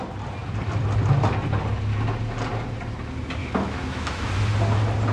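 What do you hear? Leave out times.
Heavy construction machine's diesel engine running steadily.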